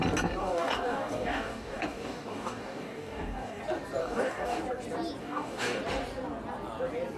The sounds of lunch time at Donatellis